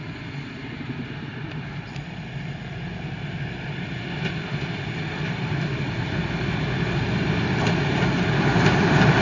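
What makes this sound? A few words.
freight train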